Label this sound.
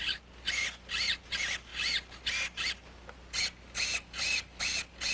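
servo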